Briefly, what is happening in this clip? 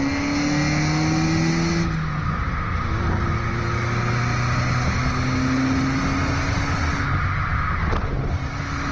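Kia Elan's 1.8-litre naturally aspirated engine, heard through its stock exhaust while driving. The engine note climbs in pitch under acceleration and drops back at each gear change, several times over.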